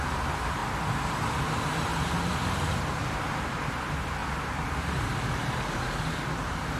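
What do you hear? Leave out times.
A car driving along a road: steady low rumble of engine and tyre noise.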